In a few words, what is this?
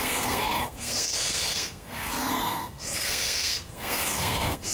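breathing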